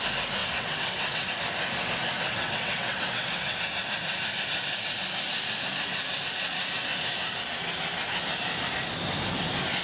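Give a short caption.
Snowdon Mountain Railway rack steam locomotive No. 2 'Enid' working uphill while pushing its carriage, with a steady, continuous chuffing exhaust and hiss of steam.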